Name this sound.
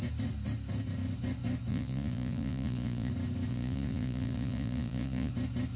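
rotary engine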